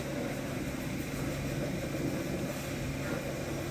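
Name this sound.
motor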